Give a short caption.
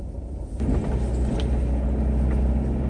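Car engine and road rumble heard from inside the cabin while driving slowly.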